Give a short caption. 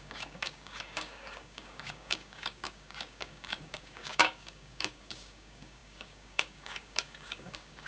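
Playing cards dealt one at a time onto a tabletop into three piles: a run of light, irregular card snaps and taps.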